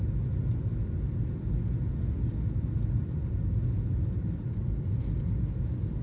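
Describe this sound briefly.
Boeing 737-800's CFM56 turbofan engines at takeoff thrust during the takeoff roll, heard from inside the cabin: a loud, steady low rumble of engines and runway, with a faint steady whine above it.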